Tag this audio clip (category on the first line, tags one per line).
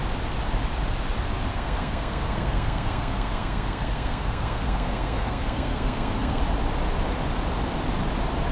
Soundscapes > Nature
Dendrophone
field-recording
data-to-sound
artistic-intervention
natural-soundscape